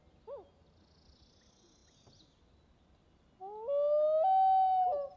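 Common loon calling: a short upslurred hoot about half a second in, then a longer wailing note near the end that climbs in steps, holds steady and breaks off with a downward slur.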